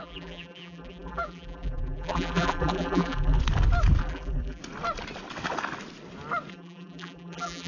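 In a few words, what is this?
goose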